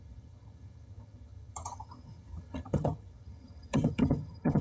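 Scattered clicks of a computer keyboard and mouse: quiet for the first two seconds, then short sharp clicks in small clusters of two or three.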